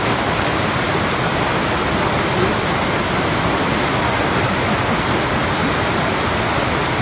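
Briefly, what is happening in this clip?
Fast creek water rushing over rock slabs: a steady, even wash of noise.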